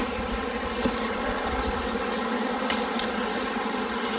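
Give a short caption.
Swarm of honeybees flying around the microphone, a steady buzzing hum.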